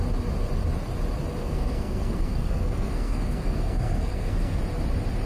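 Mercedes-Benz OH 1526 coach's diesel engine idling steadily as a low, even rumble.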